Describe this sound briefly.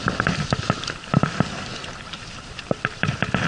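Baitcasting reel clicking in short rapid runs of sharp ticks, again and again, while the rod is loaded by a large red sea bream.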